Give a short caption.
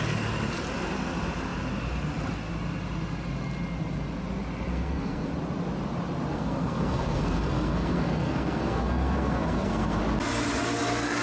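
Road traffic running by.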